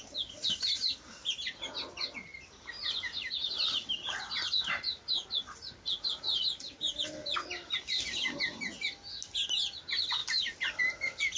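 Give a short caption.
A brood of young chickens peeping: a faint, continuous stream of many short, high chirps overlapping one another.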